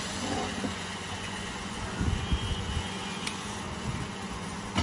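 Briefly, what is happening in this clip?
Steady low mechanical background hum, with a few dull low thumps scattered through it.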